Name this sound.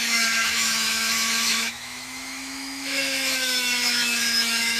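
rotary tool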